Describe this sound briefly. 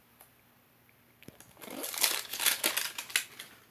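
Hands tearing open the plastic of an L.O.L. Surprise ball: a few light clicks.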